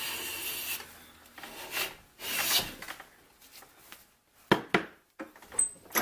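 Cast-iron hand plane shaving the edge of a cherry board: one long hissing stroke, then two shorter strokes. Several sharp knocks follow in the second half as the metal plane and the board are handled against the bench and vise, the first knock the loudest.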